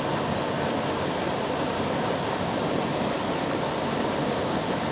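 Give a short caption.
Steady rush of water pouring through a spillway.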